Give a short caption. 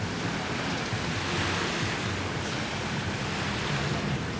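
Small sea waves washing onto a sand beach.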